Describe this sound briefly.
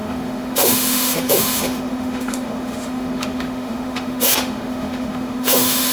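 3/4-inch drive torque gun running in about eight short bursts.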